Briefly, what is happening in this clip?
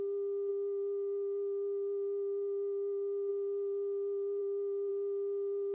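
Steady line-up test tone recorded with the colour bars at the head of a CVC video cassette.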